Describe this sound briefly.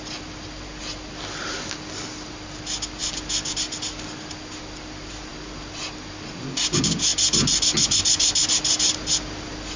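Alcohol marker colouring on cardstock, its tip scratching rapidly back and forth in quick strokes.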